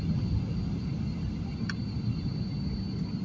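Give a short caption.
Airliner cabin noise as the plane rolls along the runway after landing.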